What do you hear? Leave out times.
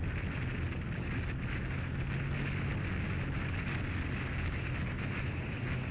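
Motorcycle engine running hard under way, heard close through a bike-mounted camera with heavy wind rush. The engine note steps up and down a few times with throttle and gear changes.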